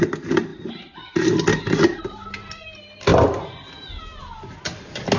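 Glass storage jar being handled on a kitchen worktop: a series of clinks and knocks, with one sharp knock about three seconds in. Around that knock a thin pitched squeal slides downward.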